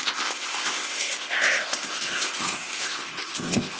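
Small waves lapping on a pebbly lakeshore, a steady soft wash with a few low thumps near the end.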